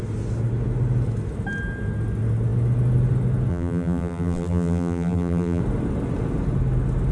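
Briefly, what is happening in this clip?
Toyota Land Cruiser driving, heard from inside the cabin: a steady low rumble of engine and road noise.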